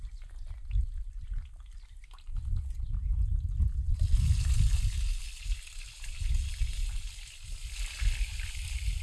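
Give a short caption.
Domestic fowl calling in a farmyard.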